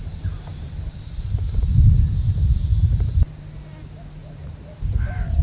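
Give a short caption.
Steady, high-pitched insect drone of the forest over a low rumble.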